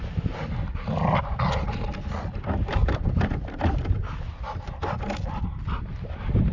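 Belgian Malinois panting and trotting around on dry wood chips, its paws giving a run of short crunching steps.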